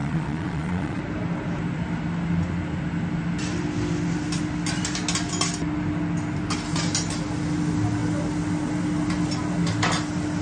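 Metal teppanyaki spatulas scraping and clacking on a steel griddle while chopping rice into fried eggs, in quick runs of clicks through the middle and once more near the end. A steady low hum runs underneath.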